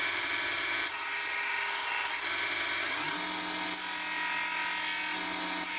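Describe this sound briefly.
Belt grinder running, with steel knife blank ground against the abrasive belt in repeated passes to clean off the forge scale.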